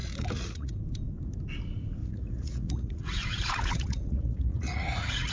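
Wind rumbling on the microphone over water sloshing around a kayak, with a few short clicks early on and two louder rushes of noise around three and five seconds in.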